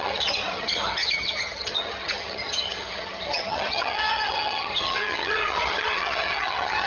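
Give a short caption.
A basketball dribbled and bouncing on a hardwood gym floor during live play, with crowd and player voices and shouts throughout. A steady low hum runs underneath.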